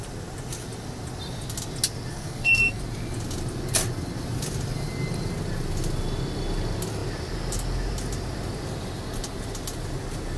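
Motorbike and scooter traffic heard from a moving motorbike: a steady low rumble of small engines and road noise.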